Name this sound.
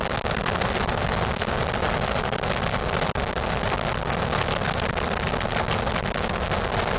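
car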